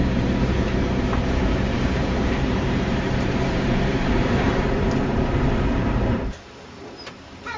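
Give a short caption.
Car engine and road noise heard from inside the cabin of a moving car, a steady low hum.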